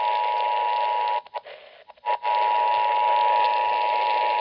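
Emergency Alert System two-tone attention signal, a steady dual tone, coming through the small speaker of a Solar Crank CR1009 weather radio over static hiss. It drops out for under a second about one and a half seconds in, with a few clicks, then resumes.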